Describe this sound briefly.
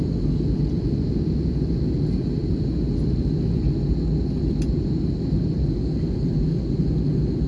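Steady low rumble of jet engine and airflow noise inside the cabin of an Airbus A321 on approach, with a faint steady high whine above it.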